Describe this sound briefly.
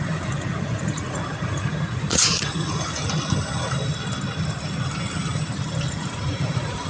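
Model train locomotives rolling along the layout track.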